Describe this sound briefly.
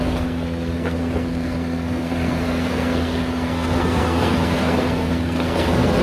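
Sea waves washing and breaking on the shore, swelling a few times.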